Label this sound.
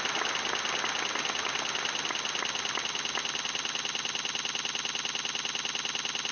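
car engine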